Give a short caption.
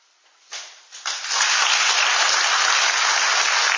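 A grand piano's last chord fades out.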